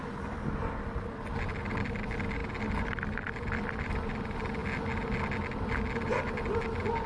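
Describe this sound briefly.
Wind rumbling on the microphone and tyre noise on asphalt while riding a bicycle, a steady rushing that swells and dips with a faint hum underneath.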